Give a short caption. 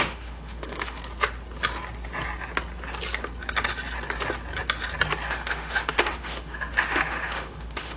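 Hands working a diecast model car free of its cardboard and plastic packaging: scattered clicks, scrapes and crinkling, over a steady low hum.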